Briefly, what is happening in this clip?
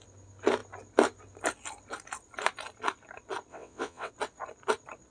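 Close-up chewing of crispy fried chicken coated in chili sambal: wet mouth clicks and crunching, with a few louder crunches.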